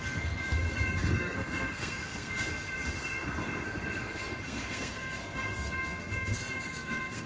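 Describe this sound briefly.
Freight train rolling past.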